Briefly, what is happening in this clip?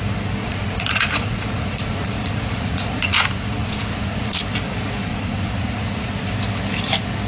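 Light, scattered clicks and taps of hard seeds being handled and set down in a plastic bowl, over a steady low hum.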